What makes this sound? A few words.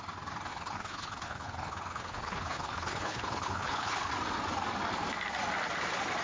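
steam locomotive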